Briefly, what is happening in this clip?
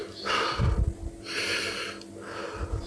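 A man breathing heavily in and out, about six breaths, against the burn of Carolina Reaper chillies. Low thumps.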